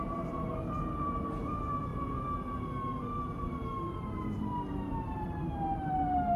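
Electric traction drive of a Škoda RegioPanter electric multiple unit whining, the pitch sliding slowly down as the train slows into a station, over the low rumble of the wheels on the track, heard inside the passenger saloon.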